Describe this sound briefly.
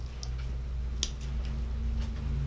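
Small scissors snipping into the leathery shell of a ball python egg: a few light snips.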